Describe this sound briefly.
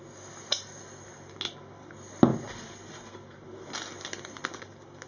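Kitchen items handled on a countertop: two sharp clicks.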